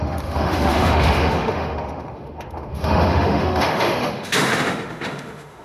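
A door dragged along its track in two long rumbling pushes, then shut with a single loud bang.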